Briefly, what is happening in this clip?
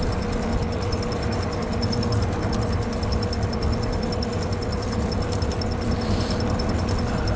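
Wind rumbling on the microphone of a camera riding along on a moving electric bike, with a steady faint whine underneath.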